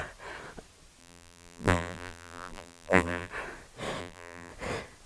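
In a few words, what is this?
breathing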